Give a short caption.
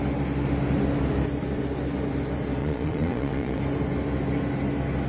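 Steady drone of running machinery, with a few constant hum tones over a low rumble.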